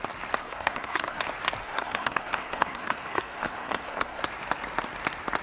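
A large choir applauding: many hands clapping in a dense, steady patter that breaks out at once and keeps going, in a welcome for a guest asked to stand.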